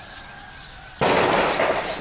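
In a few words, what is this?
gunshot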